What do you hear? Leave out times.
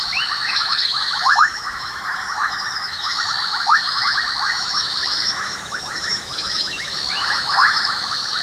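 Dense night chorus of frogs calling at a pan: many overlapping short clicking calls, with a higher pulsing chorus above them.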